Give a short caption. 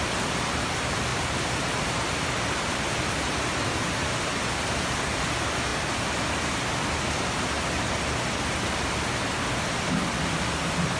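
Steady, loud rush of floodwater running through a street.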